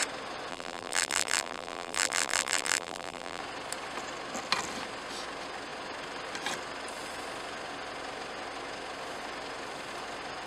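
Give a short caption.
Vehicle engines idling steadily on a roadside.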